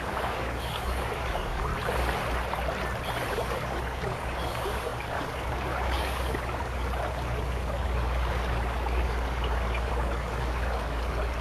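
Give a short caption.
River water running steadily over shallows, a continuous even rushing with light gurgling.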